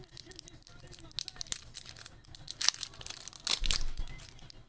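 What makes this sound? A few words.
plastic packaging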